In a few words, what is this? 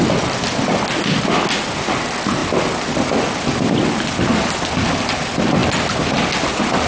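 horse hooves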